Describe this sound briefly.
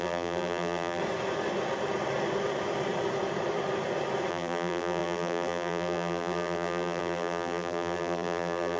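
Handheld gas torch burning steadily with an even rushing hiss as its flame heats rusted steel.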